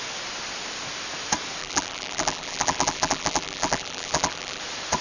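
Paintball marker firing a quick, irregular string of shots, many in close pairs, heard as light snapping clicks over a steady hiss.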